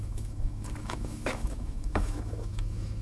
Sound effects > Objects / House appliances
Junkyard Foley and FX Percs (Metal, Clanks, Scrapes, Bangs, Scrap, and Machines) 128
Ambience, Bang, Junk, Metal, Metallic, Robot, waste